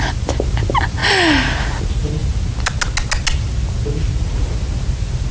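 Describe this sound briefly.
A cat handling a training prop.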